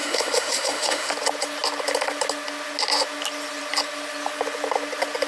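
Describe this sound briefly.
Kitchen knife chopping rapidly on a cutting board in two bouts of quick knocks, with a quieter pause between, over a steady hum.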